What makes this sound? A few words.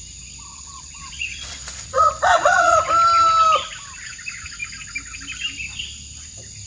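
rooster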